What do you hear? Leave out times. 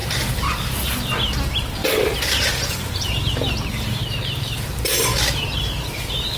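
Domestic chickens clucking and peeping.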